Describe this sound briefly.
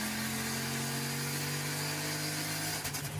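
Turbocharged Ford Mustang 4.6-litre two-valve V8 making a wide-open-throttle pull on a chassis dyno, its exhaust going through a Flowmaster 10 Series chambered muffler with the electric cutout closed. The engine note climbs and falls as it revs.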